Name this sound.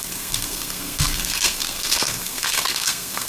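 trading cards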